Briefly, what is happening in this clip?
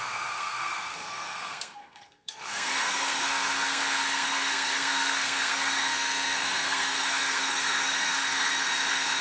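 Hair dryer blowing steadily, drying a freshly brushed ink wash.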